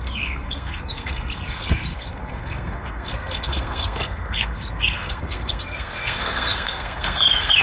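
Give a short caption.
Small aviary finches and softbills chirping and calling: short, high chirps scattered throughout.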